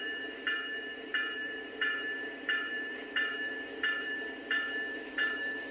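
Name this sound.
model train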